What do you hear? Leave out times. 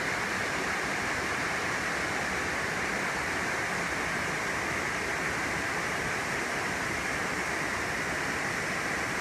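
Mountain waterfall cascading down a rock face onto boulders: a steady, unbroken rush of falling water.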